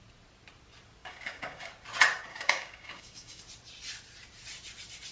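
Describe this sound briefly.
Scratchy rubbing of hands close to the microphone.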